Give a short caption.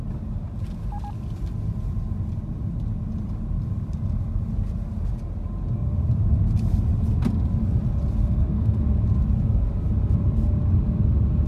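Car driving, heard from inside the cabin.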